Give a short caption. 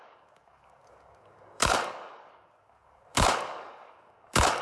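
Six shots from a Ruger LCP .380 pocket pistol fitted with a flat-face trigger, stainless steel guide rod and 13-pound recoil spring set. Each shot is a sharp crack with a fading echo. The shots come faster as the string goes on.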